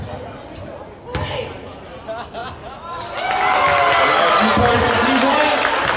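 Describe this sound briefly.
A basketball bouncing on a gym floor, with players' voices echoing in the hall.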